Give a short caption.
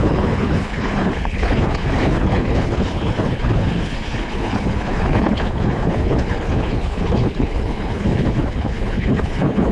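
Wind buffeting an action camera's microphone over the tyre noise of a Specialized Turbo Levo electric mountain bike rolling fast on a dirt forest trail, with occasional knocks and rattles from the bike over bumps.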